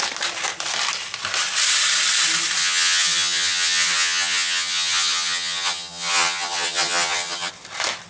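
Chocolate sprinkles poured from a plastic bag into a stainless steel tray: a steady rush of tiny grains on metal for about four seconds, with the bag crinkling as it is opened before and as it is handled after.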